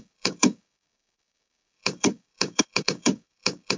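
Computer mouse button clicking: about a dozen short, sharp clicks in irregular runs and pairs, with dead silence in between.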